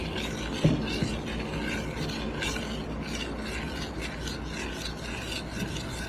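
Metal fork stirring and scraping around the bottom of a stainless steel saucepan of hot milk, butter and sugar, melting in chocolate chips for a ganache: a run of repeated rasping strokes, with one sharper tap about a second in.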